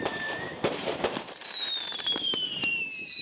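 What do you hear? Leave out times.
Fireworks going off close by: whistles sliding down in pitch.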